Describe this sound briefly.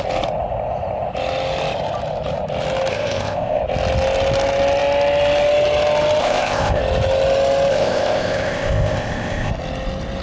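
Small electric motor of the Force One Shark Rider remote-control toy whining as it drives, its pitch creeping up and dropping back several times as it speeds up again and again. Gritty rolling and scraping noise from the wheels on concrete comes and goes over it.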